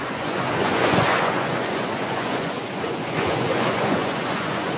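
Sea surf washing in, a steady rushing noise that swells about a second in and again past the middle.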